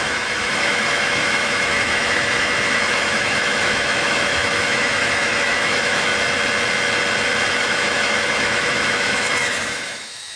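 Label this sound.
sanding machine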